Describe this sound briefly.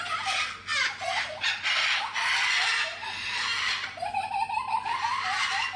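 White cockatoo making loud, laughter-like calls.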